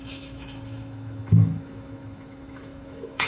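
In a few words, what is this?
pen writing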